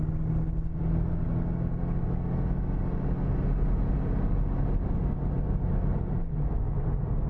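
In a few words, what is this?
car engine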